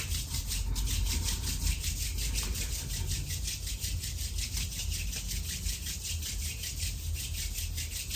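Palms of the hands rubbing against each other: a faint, steady rubbing.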